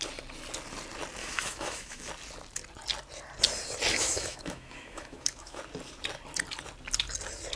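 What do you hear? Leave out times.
A person eating close to the microphone: chewing with many irregular crunches and wet clicks, a few of them sharply louder.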